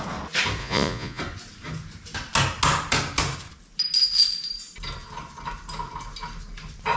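Metal clanks and clinks as a metal line-up plate is handled and fitted against the end of an engine block, with a tight run of sharp knocks about three seconds in and more near the end.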